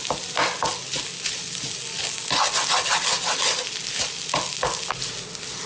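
Wooden spatula stirring and mashing a fish-and-potato cutlet mixture in a frying pan: groups of quick scraping knocks against the pan over a faint steady sizzle.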